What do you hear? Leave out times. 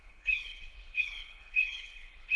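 Bird calls.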